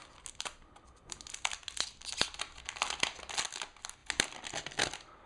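Clear plastic protective film being pulled off a new tablet, crinkling and crackling in quick irregular snaps.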